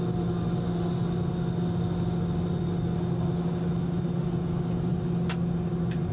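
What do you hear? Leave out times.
Steady hum and whine of the Boeing 717's rear-mounted Rolls-Royce BR715 turbofans, heard inside the cabin while taxiing.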